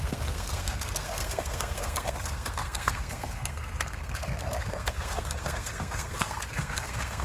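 Water splashing and spattering as a hooked iguana thrashes at the surface, with many small sharp splashes over a steady low rumble.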